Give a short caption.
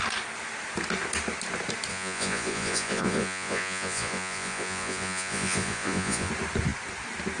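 Scattered clicks, taps and knocks of hands handling a corded electric drill and working at its chuck with a tool, over a steady background noise; the drill's motor is not running.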